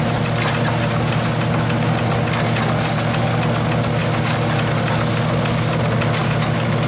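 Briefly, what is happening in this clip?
Vintage belt-driven threshing machine running at a steady pace: a continuous low drone with a dense mechanical rattle over it.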